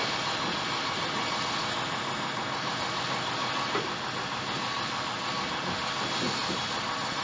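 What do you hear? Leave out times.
Concrete saw cutting steadily through the reinforced concrete wall of a bell tower, a constant grinding hiss with a few steady tones running over it.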